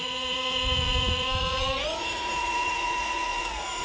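Die grinder whining steadily as its bit bores an eye socket into a wood carving, with a rougher grinding noise about a second in. About halfway through, the motor's pitch shifts to a new steady tone.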